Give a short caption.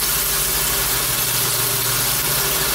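A steady low hum under an even hiss, with no change in level.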